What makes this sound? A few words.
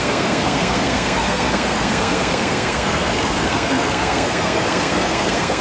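stream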